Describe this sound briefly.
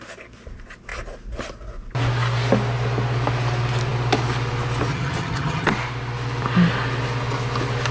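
Stiff plastic intake parts being handled and pushed together, rustling, scraping and clicking: the air inlet scoop being fitted into the new heat shield.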